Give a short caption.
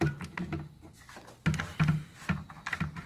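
Irregular clicks, knocks and light scraping as a small metal wrench and hands work the white plastic piston head loose from the pump cylinder of a manual backpack sprayer. The worn packing underneath is being taken out for replacement.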